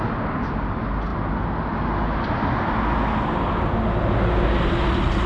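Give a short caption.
Road traffic on a city street.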